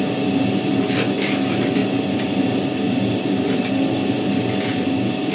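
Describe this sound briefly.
Światowit M4 impeller washing machine running a wash: a steady hum from its EDA SED-110-4 single-phase motor and impeller drive, with soapy water and laundry churning in the tub. Short irregular ticks come through the hum.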